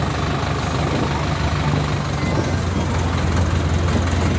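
Tractor engine running steadily, heard from on board while moving, with a constant low hum under wind and road noise.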